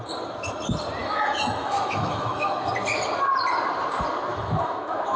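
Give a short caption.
A basketball bouncing on a hardwood gym floor, with irregular sharp thumps.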